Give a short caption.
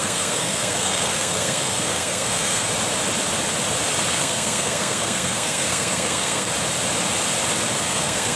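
Small river waterfall pouring over a rock ledge into a pool: a steady, unbroken rush of falling water.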